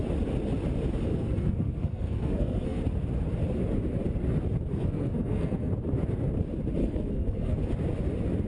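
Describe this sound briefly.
Strong wind buffeting an action camera's microphone: a loud, steady, dense rumble.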